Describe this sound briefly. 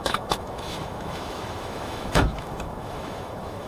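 Cookware and utensils being handled: scattered clinks, knocks and scrapes over a faint steady background.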